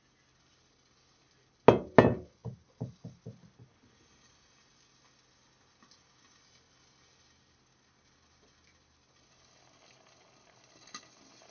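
A heavy enamelled pot lid set down with a clatter, rocking to rest in a run of quickening, fading knocks. Near the end, a faint simmering from the pot.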